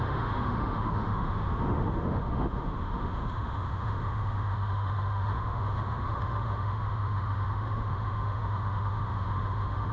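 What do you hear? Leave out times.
Snowmobile engine running steadily.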